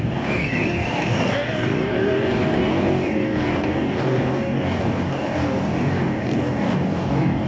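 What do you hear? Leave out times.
Several vehicle engines, motorcycles among them, revving repeatedly, their pitch rising and falling, mixed with a crowd cheering and shouting as the anthem ends.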